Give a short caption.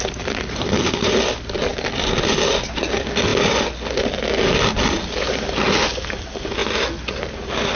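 Close-miked crunching and chewing of a small crunchy chocolate cookie.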